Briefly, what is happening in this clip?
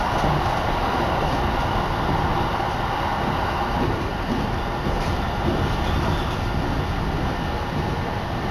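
Steady running noise of a Shinetsu Line train heard from inside the moving passenger car.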